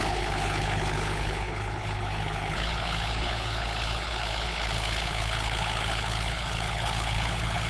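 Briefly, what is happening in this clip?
Mahindra Arjun Ultra-1 555 DI tractor's four-cylinder diesel engine running steadily under load while pulling a cultivator through ploughed soil.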